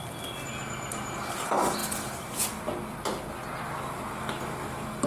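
Hands working a drive belt onto the pulleys of a walk-behind mower: low handling noise with one sharp knock about two seconds in and a couple of lighter clicks after it.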